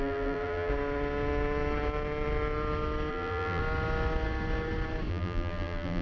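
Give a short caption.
Honda NSR80's two-stroke single-cylinder engine under way, heard from the saddle with wind rumbling on the microphone.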